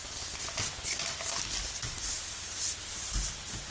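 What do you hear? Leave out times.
A sheet of paper rustling and crinkling in the hands as it is folded and its creases pressed, with scattered soft clicks and scrapes.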